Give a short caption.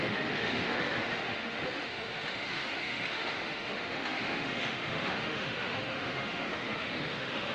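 Freight train passing close by.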